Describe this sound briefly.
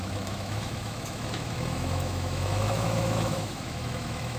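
JCB backhoe loader's diesel engine running steadily.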